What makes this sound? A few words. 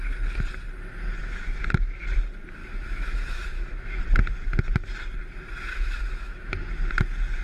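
skis on snow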